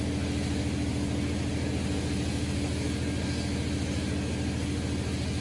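Fire truck's diesel engine running steadily close by, a loud, even low drone with a fine rapid pulse.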